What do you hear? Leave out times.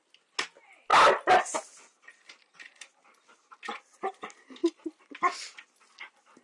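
Puppy barking at a shovel.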